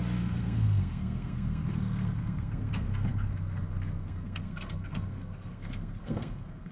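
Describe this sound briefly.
An engine already running at idle.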